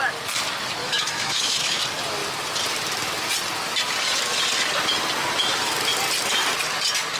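Blood clams clattering in a metal ladle and a wicker basket as they are scooped from a pot of hot water, with water splashing and dripping, over steady background noise.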